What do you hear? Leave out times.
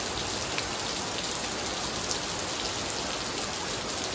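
Heavy rain pouring steadily onto wet patio tiles and garden foliage.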